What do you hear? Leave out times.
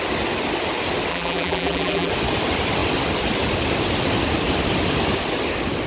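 Floodwater pouring through the open spillway gates of the Sông Ba Hạ hydropower dam.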